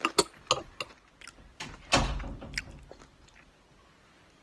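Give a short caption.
Close-mouthed chewing of a bite of chili with crunchy Frito corn chips.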